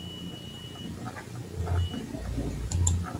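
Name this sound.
room tone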